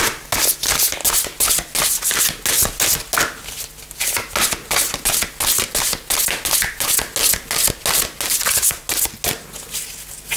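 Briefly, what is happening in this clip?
A deck of oracle cards being shuffled by hand.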